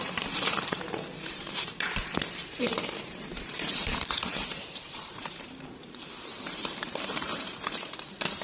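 Hollow plastic ball-pit balls rustling and clicking against one another as they are pushed and grabbed, with a few sharper knocks scattered irregularly through.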